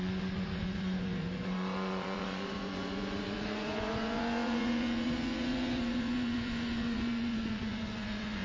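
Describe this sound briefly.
Onboard sound of a sport motorcycle's inline-four engine under way. Its pitch climbs as it accelerates and drops at each gear change or roll-off, several times over, beneath a steady rush of wind.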